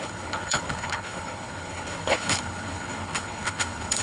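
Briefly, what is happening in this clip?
Steel cylinder-head bolts and washers clinking as they are handled and pushed into a cardboard template.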